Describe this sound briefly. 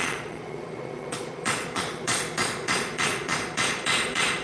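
Blacksmith's hand hammer striking a red-hot carbon-steel punch blank on the anvil.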